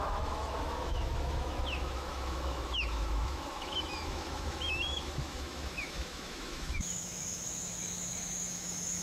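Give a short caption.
Tropical wetland ambience: scattered short bird chirps.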